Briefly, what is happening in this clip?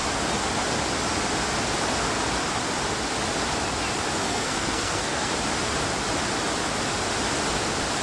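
Steady, loud rushing of water from a FlowRider sheet-wave machine: a thin, fast sheet of water pumped up a padded incline. The rush keeps up evenly throughout.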